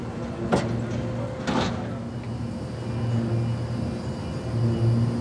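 Wagon-tipping machinery in a peat works running with a steady hum while a peat wagon is tipped and emptied, with two clanks about a second apart early in the tipping.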